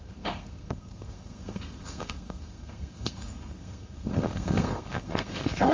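Maltipoo puppy wrestling with a fabric bolster pillow: soft scattered scuffs at first, then busier rustling and scuffling from about three and a half seconds in, with one short, loud yap about five and a half seconds in.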